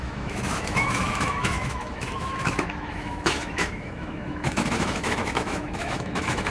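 Fast-forwarded sounds of mosaic grouting work: a scattered run of sharp clicks and knocks from hand tools on the mosaic and mortar bucket, with a few brief chirp-like squeaks.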